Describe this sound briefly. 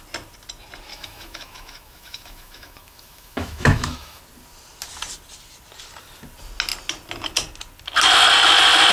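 Metal parts clink and knock as the heater's motor housing is fitted.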